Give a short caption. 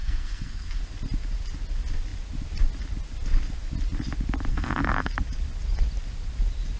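Footsteps on rock: a run of irregular knocks and scuffs as someone walks over a rocky shore, with a steady low rumble underneath and a few short, louder rushes.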